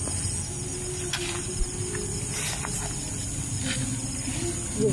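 Crickets and other night insects chirring steadily in high-pitched trills, with two faint clicks about one and a half seconds in and a brief low sound near the end.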